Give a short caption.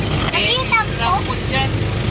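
Steady low rumble of a vehicle's engine and road noise heard from inside the cabin while it drives, with people talking over it.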